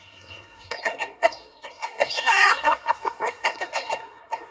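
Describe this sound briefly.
Flock of chickens clucking and calling, with several louder drawn-out calls, among them a rooster crowing.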